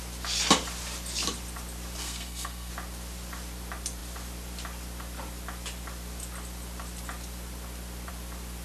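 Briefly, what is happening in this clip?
Chocolate Labrador puppy clambering up onto a person's lap.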